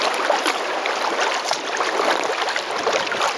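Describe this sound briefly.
Choppy river water splashing and slapping against the hull of a moving kayak.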